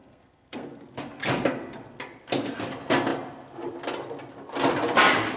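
Metal rotisserie spit and wire rotisserie basket being worked loose and slid across a gas grill: a series of metallic scrapes and clanks, about four of them loud.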